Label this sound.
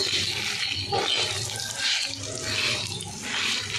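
spoon stirring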